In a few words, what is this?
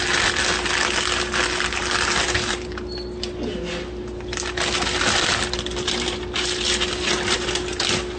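plastic bag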